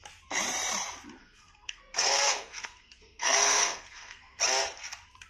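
Toy RC car's small electric drive motor whirring in four short bursts as the throttle is pressed and released, each burst rising and falling in pitch as the motor spins up and winds down.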